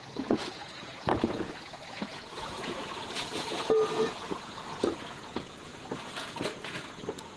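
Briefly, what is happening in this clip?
Water splashing and pouring.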